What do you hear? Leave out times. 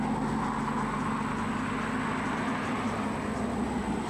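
A motor vehicle going by.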